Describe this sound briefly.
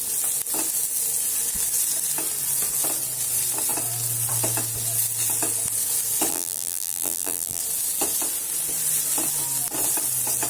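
Chopped small onions, curry leaves and tempering spices frying in oil in a stainless steel pot: a steady sizzle, with irregular clicks and scrapes as a silicone spatula stirs against the pot.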